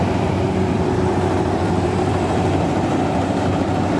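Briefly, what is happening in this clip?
Crawler-type rice combine harvester running steadily while it cuts paddy.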